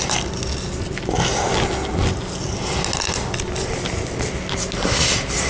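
A kiritsuke deba knife cutting a fish fillet along the rib bones: faint crunching and clicking as the blade catches on the bones, with a short, louder crackle of clicks about two and a half seconds in.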